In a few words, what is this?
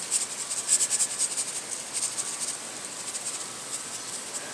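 salt shaker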